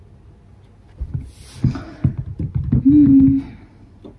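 A run of light clicks and knocks from small objects being handled, with a brief hiss about one and a half seconds in. A short steady hum-like tone about three seconds in is the loudest part.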